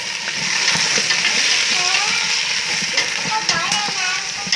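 Salmon pieces sizzling in hot oil in a pot with fried lemongrass and garlic, as they are stirred with wooden chopsticks that click against the pot and the fish several times.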